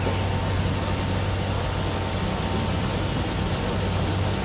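A steady low hum under an even hiss, with no change in pitch or level.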